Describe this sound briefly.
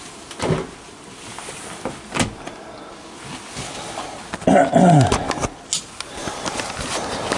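Scattered knocks and clicks of someone moving about and going through a door into a house.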